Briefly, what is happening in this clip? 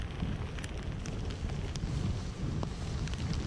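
Wind buffeting the bare microphone of a GoPro Hero 5 used without its housing on a moving bicycle on a wet road: a loud, steady low rumble under a hiss, with many scattered small ticks.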